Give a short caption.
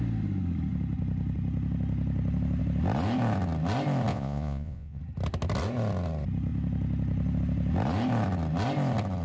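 2021 Triumph Rocket 3's 2,458 cc inline three-cylinder engine blipped repeatedly from idle, each rev rising and falling quickly.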